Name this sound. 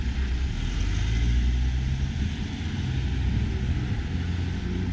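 vehicle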